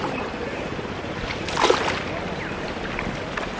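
Water washing along the hull of a wooden river boat as it is poled along, a steady low wash with one brief splash about two seconds in.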